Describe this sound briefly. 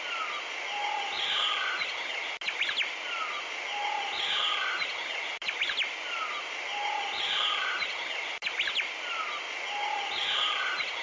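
Looped recording of jungle ambience: bird chirps and whistles over a steady high hiss.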